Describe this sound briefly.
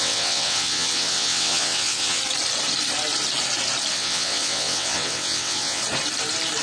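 Ginger and chopped garlic sizzling in hot oil in an aluminium pot.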